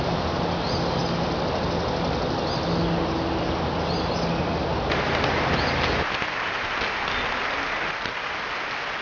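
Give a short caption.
Steady rainfall.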